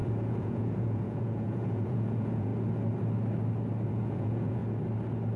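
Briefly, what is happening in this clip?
Cabin noise of a Pilatus PC-12 in flight: its single Pratt & Whitney Canada PT6A turboprop and propeller make a steady low drone with rushing air noise, unchanging throughout.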